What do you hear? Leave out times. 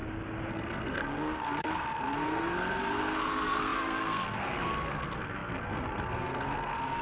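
Mazda MX-5 Miata's four-cylinder engine revving up and down while its tyres squeal through a long drift.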